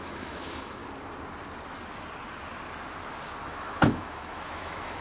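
The driver's door of a 2013 Volkswagen Golf shut by hand: one solid thud about four seconds in, over a steady low background hum.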